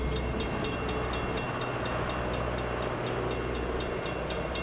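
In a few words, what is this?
steam train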